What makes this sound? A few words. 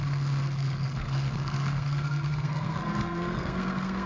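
motorcycle engine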